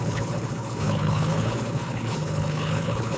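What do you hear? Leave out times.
Engine idling sound.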